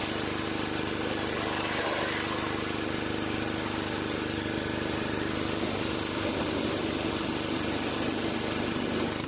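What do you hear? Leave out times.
Pressure washer running with a steady hum.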